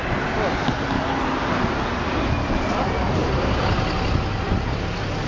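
Steady road traffic noise from passing vehicles, with indistinct voices of people close by.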